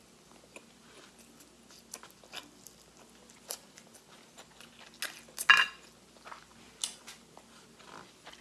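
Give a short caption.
Close-miked eating sounds: a person biting and chewing soft food with scattered wet mouth clicks.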